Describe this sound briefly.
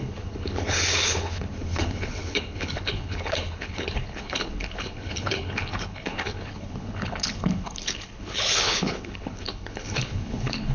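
Close-miked chewing of a mouthful of butter chicken pizza, with irregular wet clicks and smacks.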